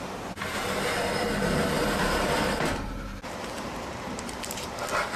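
A metal baking tray being slid into an oven, a scraping rush that ends in a sharp knock about two and a half seconds in. Later, a few light clinks of a metal spatula against the baking tray.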